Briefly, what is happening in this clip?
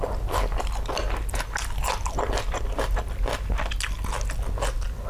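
Close-up chewing of a mouthful of bún chả cá (rice noodles, salmon fish cake and raw greens), a continuous run of small wet crunches and mouth clicks.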